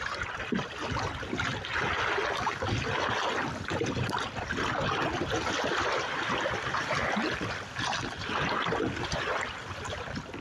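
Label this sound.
water splashing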